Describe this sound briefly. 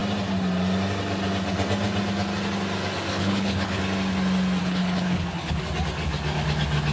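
Heavy truck engine running under load, its pitch shifting in steps.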